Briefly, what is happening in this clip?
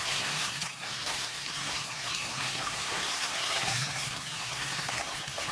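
Creek water trickling and running over rocks, with the 1993 Toyota 4Runner's engine idling as a low steady hum underneath.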